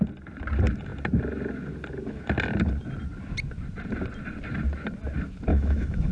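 Footsteps on loose rocky gravel and irregular knocks and rattles from the hang glider's frame and harness as the pilot stands up and walks the glider forward, with a low wind rumble on the microphone growing toward the end.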